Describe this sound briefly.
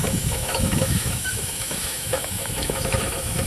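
Aerosol can of Rust-Oleum striping paint spraying through a push-along striping machine: a few clicks.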